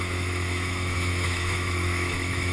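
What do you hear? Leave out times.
Small outboard motor running at a steady speed, pushing an inflatable dinghy across choppy water, with a hiss of water and wind.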